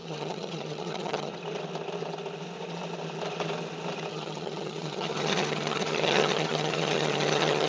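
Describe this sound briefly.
Race car engine heard from inside the cockpit, its pitch rising and falling as the driver accelerates and lifts.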